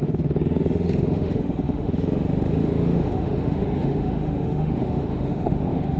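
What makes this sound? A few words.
motorcycle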